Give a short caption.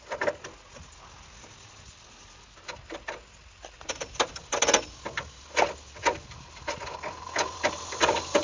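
Irregular metallic clinks, clicks and knocks of hand work on a bandsaw sawmill's blade-wheel housing, with parts and tools being handled on the blade assembly.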